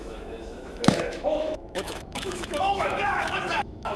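A single sharp bang about a second in, like a gunshot or firework going off in a large empty building, with a short echo after it. Men's voices then shout and call out as they run.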